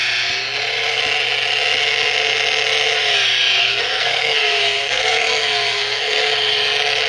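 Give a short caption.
The Face Bank novelty money box's small battery motor and plastic gears whirring as it chews the banknote it has just swallowed. It starts after a few clicks.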